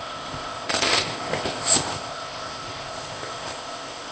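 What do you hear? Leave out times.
Scissors cutting and scraping along the clear plastic shrink wrap of a boxed camera.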